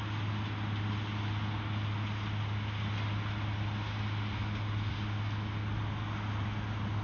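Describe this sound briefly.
Claas Mega 218 combine harvester running under load while cutting rapeseed: a steady, unchanging drone of engine and threshing machinery with a deep constant hum.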